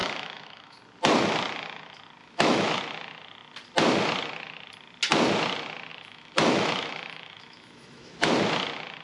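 Seven shots from a Smith & Wesson M&P Shield Plus pistol in .30 Super Carry, fired at a steady pace about a second and a half apart, each followed by a long echo off the indoor range.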